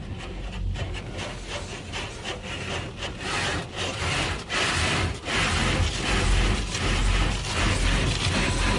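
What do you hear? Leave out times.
Cloth wash brushes of an automatic tunnel car wash scrubbing and slapping against the car's body and glass along with water spray, heard from inside the car.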